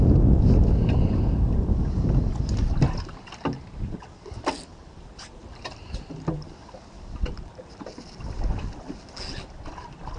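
Wind buffeting the microphone with a heavy low rumble, which eases off suddenly a little over two and a half seconds in. After that, scattered light clicks and knocks of fishing tackle being handled on an aluminium boat.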